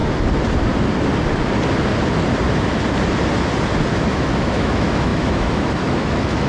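Surf washing onto a sandy beach, a steady rush of waves with wind rumbling on the microphone.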